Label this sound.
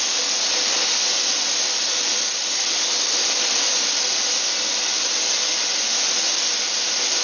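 spray gun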